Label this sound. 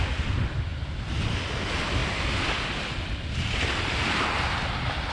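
ocean waves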